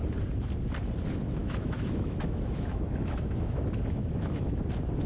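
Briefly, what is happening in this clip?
Heavy wind rumble on the microphone over rushing water, sailing a Hobie FOX catamaran, with short sharp ticks scattered throughout.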